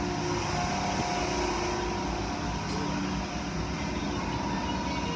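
Automatic car wash tunnel running steadily: water spraying and brushes working over a car, under a constant machinery hum.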